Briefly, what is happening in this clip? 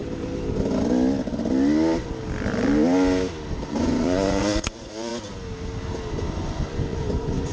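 2015 KTM 250 XC two-stroke dirt bike engine heard from the rider's helmet, revving up and down repeatedly with throttle and gear changes on a twisty trail.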